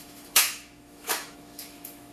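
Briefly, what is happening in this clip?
A knife cutting open a plastic-wrapped tray of chicken on a plastic cutting board.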